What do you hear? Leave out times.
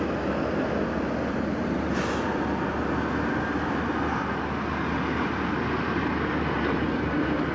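Diesel engines of semi trucks, including Peterbilt car haulers, running as the trucks drive slowly past.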